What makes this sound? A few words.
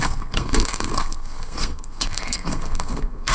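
slime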